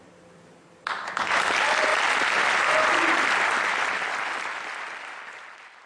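Concert audience breaking into applause about a second in, after the last note of the piece has died away; the applause swells, then fades out near the end.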